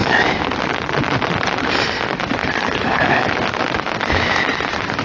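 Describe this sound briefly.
Rain falling on tent fabric, a steady dense patter of many small drop hits close together.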